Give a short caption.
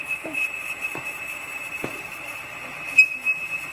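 A Bridgeport mill spindle turning at about 500 RPM while a half-inch lathe tool bit cuts across the bottom of the spindle nose to face it flat. The cut gives a steady high squealing whine with lower squeals that waver in pitch, and a few sharp clicks.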